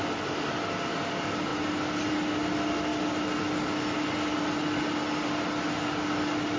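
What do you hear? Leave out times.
Roche/Hitachi cobas pure clinical analyzer running, its fans and internal mechanics giving a steady hum with a fixed low tone.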